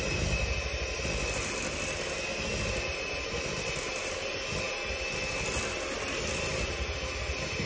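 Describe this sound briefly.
Electric hand mixer running steadily with a constant high whine, its beaters whipping cream cheese frosting in a glass bowl.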